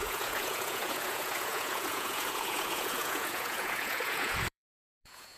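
Stream water running steadily over rocks. About three-quarters of the way through it cuts off into a half-second of dead silence, then returns quieter, with a thin steady high tone over it.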